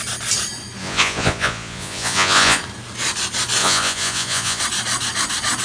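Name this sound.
steel wool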